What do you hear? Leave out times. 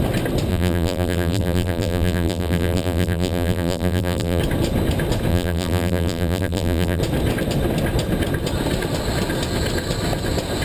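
Pannier tank steam locomotive running along the line, heard from the front of the engine: a steady rumble of the locomotive and its wheels on the rails.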